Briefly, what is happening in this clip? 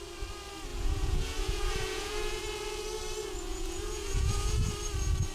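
Miniquad FPV racing drone's electric motors and propellers whining, the pitch wavering up and down with the throttle.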